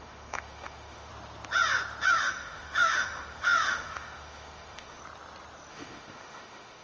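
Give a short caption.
A crow cawing.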